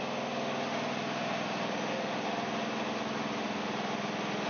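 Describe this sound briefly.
Garden tractor's small engine running at a steady speed, with an even, unchanging drone.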